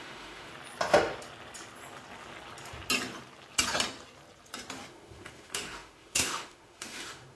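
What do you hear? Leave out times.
A spatula clattering and scraping against an aluminium kadai as a spinach curry is stirred, in a quick irregular run of knocks.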